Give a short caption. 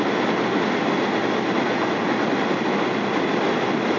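Steady cabin roar inside a Boeing 737-800 in flight on descent: airflow over the fuselage and the CFM56 engines, with a faint steady high tone.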